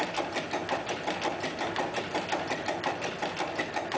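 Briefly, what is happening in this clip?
Deutsche Werke six-cylinder, 196 hp engine with open valve gear, running steadily with an even, rhythmic beat and mechanical tapping.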